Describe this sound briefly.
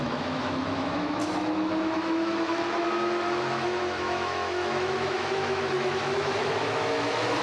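A Chevrolet pulling truck's diesel engine winds up and runs at high, steadily climbing revs as it drags the weight-transfer sled.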